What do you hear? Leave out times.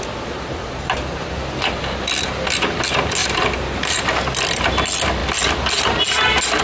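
Hand socket ratchet on a long extension clicking as it turns a radiator support bracket bolt. Two lone clicks come first.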